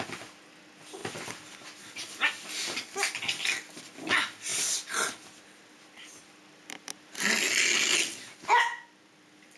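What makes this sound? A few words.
dog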